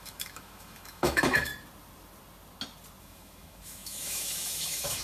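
Salted water boiling in a stainless steel pan with penne just added, bubbling quietly and swelling to a louder hiss about three and a half seconds in. About a second in there is a sharp clatter of knocks with a brief ring, the loudest sound.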